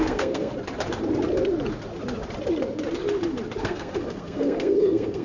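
Domestic pigeons cooing in a loft: several low, warbling coos that rise and fall and overlap, with a few faint clicks.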